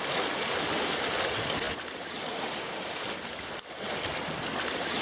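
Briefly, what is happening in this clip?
Choppy lake water lapping and splashing in a steady wash.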